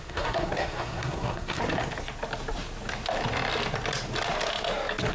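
Sizzix Big Shot manual die-cutting and embossing machine being hand-cranked, feeding a plastic 3D embossing folder with cardstock through its rollers: a steady run of irregular clicks and creaks, with a couple of louder knocks near the end.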